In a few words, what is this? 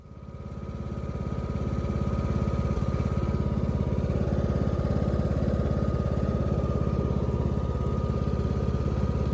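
lawn tractor engine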